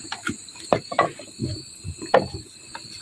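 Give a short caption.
Crickets chirping steadily in the background.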